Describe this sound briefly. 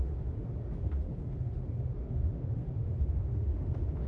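Steady low rumble of a Subaru Crosstrek on all-terrain tyres driving over a dirt and gravel trail, heard inside the cabin, with a few scattered light ticks.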